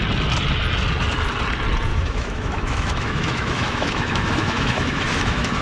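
Wind buffeting the microphone, with the rustle and flap of a sailboat's mainsail cloth as the sail is lowered; the rustling stops about five and a half seconds in.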